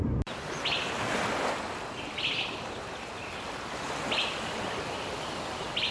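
Surf breaking on a reef, a steady hiss, with a bird giving short high chirps about every one and a half to two seconds.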